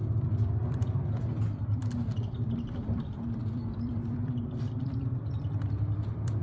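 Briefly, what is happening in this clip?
A route bus's diesel engine and road noise, heard from inside the cabin.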